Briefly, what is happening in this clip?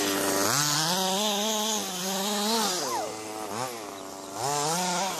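An RC buggy's small two-stroke nitro engine racing around a dirt track, its revs rising and falling again and again as the throttle is blipped through the corners.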